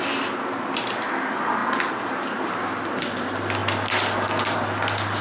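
Hands handling a Google Nest Hub smart display: a run of small clicks, taps and crackly rustles of plastic being handled, thickest in the second half. A faint low hum comes in about three seconds in and stops just before the end.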